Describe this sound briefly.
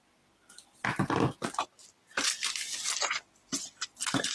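Crinkling and rustling of a clear plastic sleeve and a sheet of adhesive pearl embellishments being handled.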